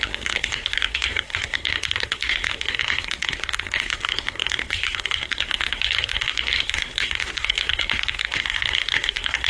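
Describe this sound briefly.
Fast typing on a Plume65 mechanical keyboard: lubed Gateron Ink V1 linear switches on a full aluminum plate under GMK DMG keycaps, a dense, steady stream of key clacks.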